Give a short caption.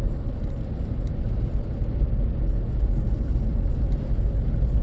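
Steady low rumble of a car driving along a road, engine and tyre noise heard from inside the cabin.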